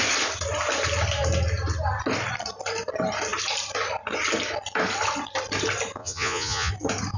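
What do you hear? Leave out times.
Raw chicken pieces mixed by hand in a liquid marinade in a plastic bowl: irregular wet squishing and sloshing as the meat is worked through the juice.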